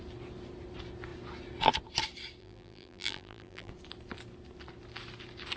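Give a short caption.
A long-coat Chihuahua puppy scrabbling and rustling about on a floor pad: scattered light scratches and crinkles of small paws.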